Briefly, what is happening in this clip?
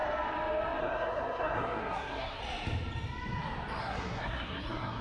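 Echoing gymnasium sound of players and spectators chattering and calling out, with repeated thumps of a volleyball being hit and bounced on the hardwood floor.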